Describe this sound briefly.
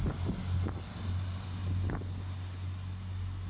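Irish Rail 29000-class diesel multiple unit passing and running away along the line.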